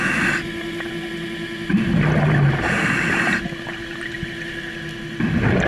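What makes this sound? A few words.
scuba breathing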